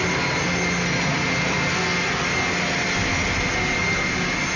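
Double-arbor multiple-blade rip saw running and cutting through a bark-edged wooden slab: a steady, loud sawing noise with a high whine held over it.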